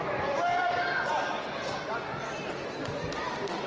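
Spectators' voices and shouts echoing in a large hall during a full-contact karate bout, loudest about a second in. A few short sharp knocks near the end.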